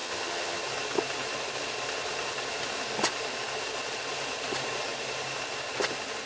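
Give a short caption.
A steady hiss with a few faint light ticks.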